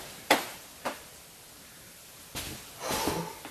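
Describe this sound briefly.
A climber's hands and shoes scraping and knocking on sandstone while he moves up a crack.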